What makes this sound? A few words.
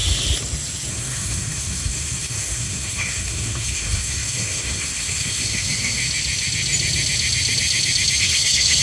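insects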